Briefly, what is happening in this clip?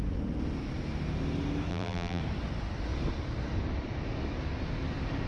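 Motorcycle engine running and accelerating, its pitch climbing through the revs, with short car horn blasts at a couple of points.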